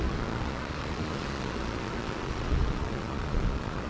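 Wind buffeting the microphone over the steady wash of ocean surf.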